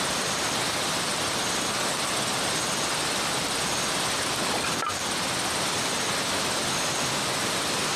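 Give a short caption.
Steady rushing of a mountain stream.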